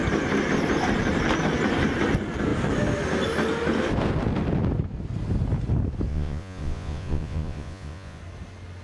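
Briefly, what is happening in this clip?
Heavy construction machinery running and moving nearby.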